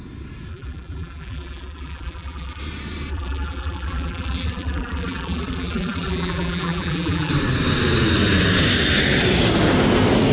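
An airplane's engines approach, growing steadily louder over about ten seconds, with a slowly sweeping, shifting tone as the plane nears overhead.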